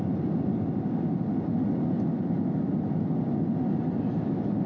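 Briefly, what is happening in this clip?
Airliner cabin noise from a window seat: the steady, even rush of the jet engines and air, with a faint steady tone above it.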